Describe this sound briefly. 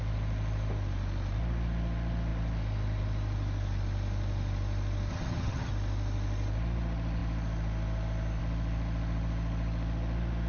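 Engine of a SoloTrak tracked post driver running steadily, its note changing several times as the hydraulic controls are worked to move the mast.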